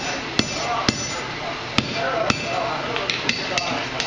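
Hand hammer striking red-hot square steel stock on an anvil to cut off its end: five heavy, evenly spaced blows in the first two and a half seconds, then a run of lighter, quicker taps.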